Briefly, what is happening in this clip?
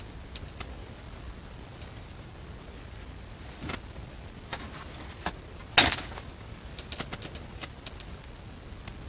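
Keokuk chert preform being pressure flaked with a copper-tipped flaker.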